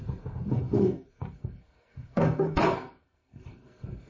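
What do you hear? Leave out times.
Canvas being pulled and stapled onto a wooden stretcher frame.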